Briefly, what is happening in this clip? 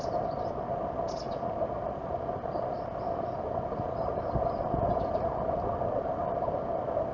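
Steady ambient hum with a few brief high-pitched chirps now and then.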